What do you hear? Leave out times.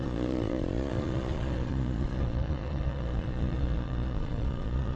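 KTM 350 EXC-F dirt bike's single-cylinder four-stroke engine running under way, its revs climbing and easing off several times, over a constant low rumble.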